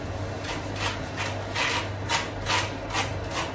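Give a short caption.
Hand scrubbing lather through a wet puppy's matted coat, working the product into tight knots to loosen them.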